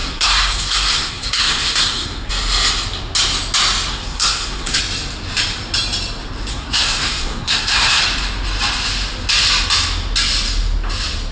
Athens. Fixing a balcony baffle - 05.05.2010
Kolonaki, May 2010